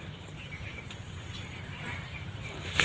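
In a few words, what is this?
ambience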